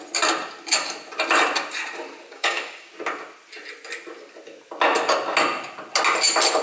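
Steel engine-mounting bolt and offset cones clicking, knocking and scraping against a Lambretta frame's engine mount as they are pushed and twisted in by hand. The parts will not go in, because the bore in this frame is too tight for the concentric bolt. The knocks come in short clusters, thin out in the middle and pick up again near the end.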